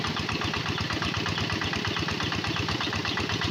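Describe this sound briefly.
Kubota single-cylinder diesel engine of a two-wheel walking tractor running steadily with a fast, even beat, under load as the tractor pulls its plough through wet paddy soil.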